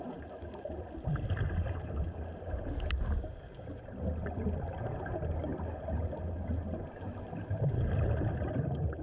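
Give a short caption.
Scuba regulator exhaust heard underwater.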